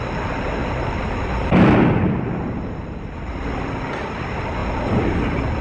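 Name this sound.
crane grab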